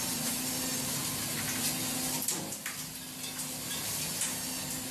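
A fishing boat's engine and deck machinery drone steadily with a constant hum, and a short clatter of knocks comes about two and a half seconds in.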